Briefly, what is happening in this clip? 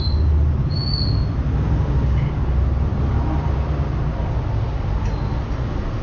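Steady low rumble of motor traffic going by.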